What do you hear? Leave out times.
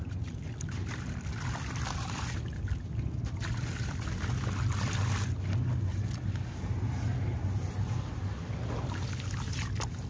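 Hands stirring and kneading a watery sand-cement slurry in a basin, in irregular wet swishes and sloshes.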